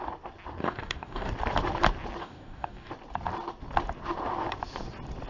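Mountain bike rolling down a dry, stony dirt trail: tyres crunching over dirt and loose stones, with irregular sharp clicks and rattles from the bike over bumps.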